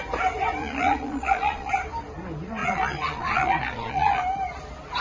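Dogs whining, a string of wavering, pitched cries one after another.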